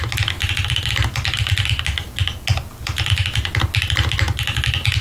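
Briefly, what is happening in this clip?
Typing on a Bauer 2 65% custom mechanical keyboard fitted with lubed and filmed Gateron Box Ink V2 Black linear switches on a polycarbonate plate, with GMK keycaps: fast runs of keystrokes broken by short pauses.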